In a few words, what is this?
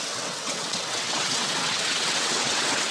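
ocean waves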